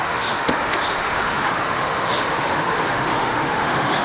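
Countryside ambience: short, falling bird chirps about once a second and a steady high-pitched insect tone over an even hiss, with one sharp click about a second in.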